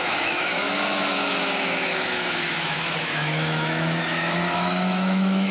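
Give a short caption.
Classic Lada Zhiguli saloon rally car's four-cylinder engine worked hard through a bend.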